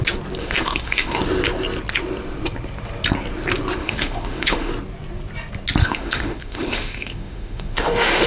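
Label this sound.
food mixing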